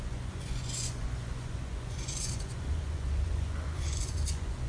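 Scissors snipping through T-shirt fabric along the shoulder, three short rasping cuts about a second and a half apart, the last ending in a sharp click of the blades.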